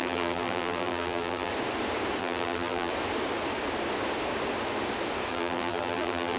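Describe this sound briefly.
Flood water discharging under Kaw Dam's open spillway gates into the turbulent stilling basin: a loud, steady rushing roar of churning white water, unbroken throughout.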